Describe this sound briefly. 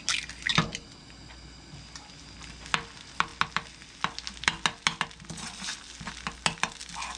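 Chef's knife cutting and dicing a tomato on a wooden cutting board: a run of sharp knocks of the blade on the wood.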